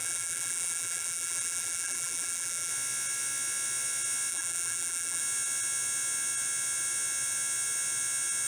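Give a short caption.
Small electric liquid-circulation pump running steadily with a buzzing hum and several high whining tones.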